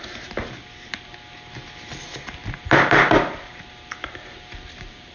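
Handling of a rigid plastic trading-card holder with the card inside: a quick cluster of three sharp plastic clicks about two and a half seconds in, with faint ticks of handling before and after.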